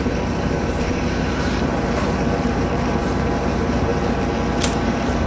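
Steady background hum and hiss of a room, with one short sharp click about four and a half seconds in.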